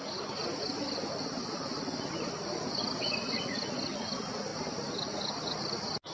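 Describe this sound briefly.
Forest ambience.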